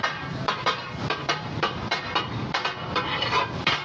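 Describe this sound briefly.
Metal spatulas chopping and scraping a fish katakat mixture on a large flat tawa griddle.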